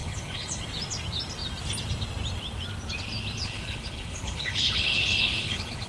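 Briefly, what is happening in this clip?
Songbirds calling.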